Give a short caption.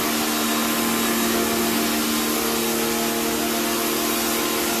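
Compact electric pressure washer running with a steady motor-and-pump hum as the wand sprays water.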